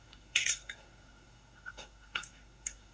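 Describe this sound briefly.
Handling noise from a plastic microphone shock mount being turned over in the hands: scattered light clicks and rattles.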